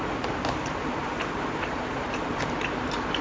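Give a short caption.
Eating sounds: chewing and small, irregular mouth and finger clicks as two people eat jackfruit pods, bread and fried egg by hand, over a steady background hiss.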